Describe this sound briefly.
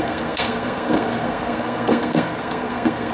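Small clicks and knocks of a screwdriver and plastic netbook chassis parts being worked.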